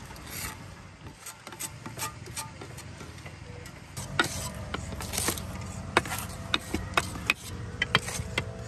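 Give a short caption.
A mortar mixer's engine runs steadily while its paddles churn wet mortar in the drum.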